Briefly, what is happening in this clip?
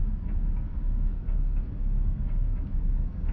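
Inside a motorcoach's cab: the steady low drone of its engine and road noise as the bus drives slowly and turns, with scattered light ticks.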